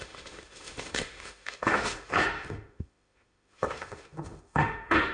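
Tarot cards being shuffled and handled: a run of short papery riffles and snaps, pausing briefly a little past the middle, the loudest ones about two and a half seconds in and near the end.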